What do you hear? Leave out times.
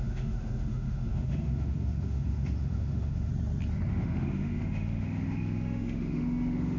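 Volvo Penta 7.4 GSi big-block V8 sterndrive in a Larson 226 LXi speedboat on a test run after the engine swap. It rumbles at low speed.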